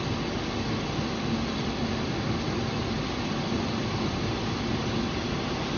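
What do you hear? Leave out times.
Glass-processing machinery running steadily, a dense mechanical hum with a few steady high tones.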